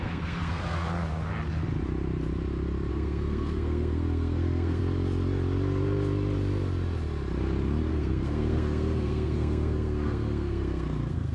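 Honda CRF125F's single-cylinder four-stroke engine running as the bike is ridden: the revs pick up about one and a half seconds in and hold, ease off briefly past the halfway point, then rise again before dropping near the end.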